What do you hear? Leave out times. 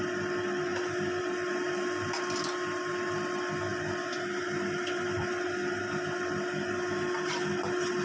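A steady mechanical hum at one fixed pitch.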